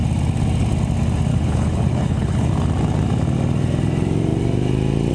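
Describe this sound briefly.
Cruiser motorcycle engine running under way with low wind and road rumble.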